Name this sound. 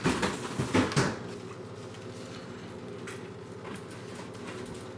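knife chopping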